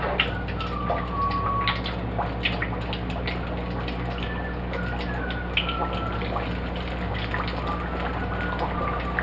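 Flour-dredged raw chicken thighs frying in hot oil in a skillet: a steady sizzle with many small crackles and pops. The chicken has only just gone in; the frying quiets down once the chicken is done.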